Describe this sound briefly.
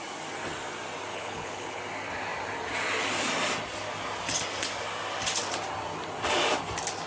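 Miele canister vacuum cleaner running steadily with a hissing whoosh and a low hum.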